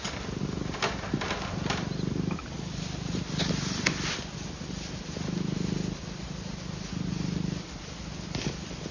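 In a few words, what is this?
cat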